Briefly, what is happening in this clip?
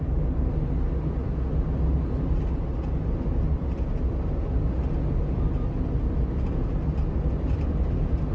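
1-ton refrigerated box truck cruising on a highway: steady engine and tyre rumble.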